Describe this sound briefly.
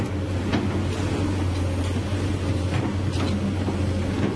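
Komatsu PC200-8 hydraulic excavator's diesel engine running steadily under digging load, a loud low hum, with a few short clicks as the bucket works the soil.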